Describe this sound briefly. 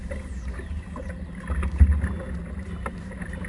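Small fishing boat at sea, a steady low rumble with a few dull thumps.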